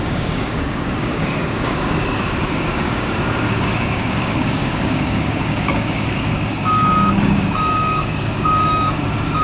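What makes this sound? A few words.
reversing alarm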